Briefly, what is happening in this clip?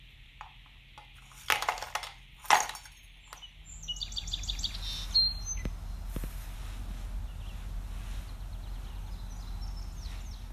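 Kitchen prep sounds: sharp clicks and a quick clatter of hard pieces landing in a plastic food-chopper bowl.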